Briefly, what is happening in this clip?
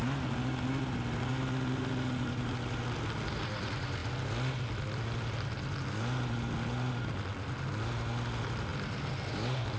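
Arctic Cat snowmobile engine heard close up from on board while riding.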